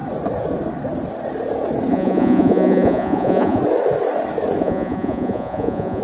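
KTM 500 EXC enduro bike's single-cylinder four-stroke engine running under varying throttle on a trail ride, opening up to its loudest about two seconds in and then easing back.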